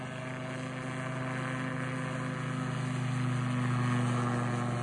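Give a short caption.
A weight-shift microlight trike's engine and propeller droning as it flies past.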